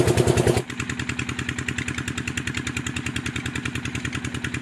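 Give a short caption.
An irrigation pump engine runs steadily with an even throb.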